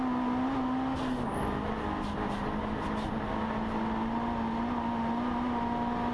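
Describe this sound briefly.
Audi TT race car's engine heard from inside the cabin, pulling hard through the gears: its pitch climbs and falls away sharply at each upshift or lift, several times. A thin high whine rises with the revs and cuts off each time the throttle closes.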